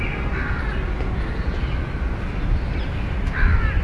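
Birds calling outdoors: a few short harsh calls near the start and another near the end, over a low steady background rumble.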